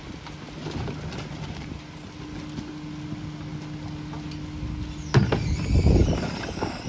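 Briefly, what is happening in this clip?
McNeilus rear-loader garbage truck idling with a steady hum.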